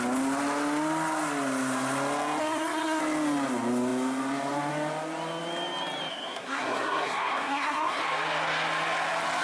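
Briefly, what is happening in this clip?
Rally car engine revving hard through a bend, its pitch climbing and falling with throttle lifts and gear changes.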